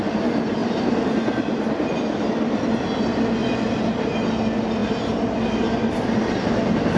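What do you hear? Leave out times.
BNSF intermodal freight train's loaded container and trailer cars rolling past: a steady, unbroken rumble of steel wheels on the rails.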